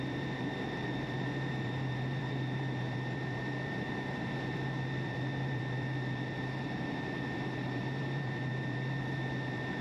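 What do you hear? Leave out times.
Cabin noise aboard a Tupolev Tu-134B-3 in flight, from its twin rear-mounted Soloviev D-30 turbofans: a steady low drone and rushing air noise, with a constant high whine over it.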